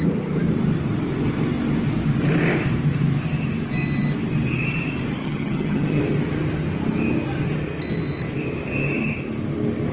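Ink-tank inkjet printer printing a colour test page: a steady motor whir from the print-head carriage and paper feed, with short high whines recurring about every four seconds.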